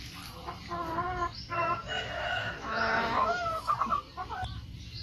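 A rooster crowing: one long, wavering crow that starts about a second in and runs for roughly three seconds.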